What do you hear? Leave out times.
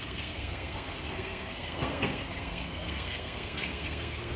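Food-stall cooking sounds: metal ladles, strainers and utensils clinking against aluminium pots and pans in sharp scattered clicks, over a steady low rumble of street traffic.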